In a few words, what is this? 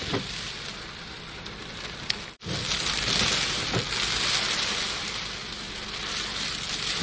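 rain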